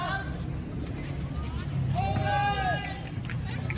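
Voices of players and onlookers calling out during a basketball game, with one drawn-out call about two seconds in. Underneath is a steady low hum and a few short knocks.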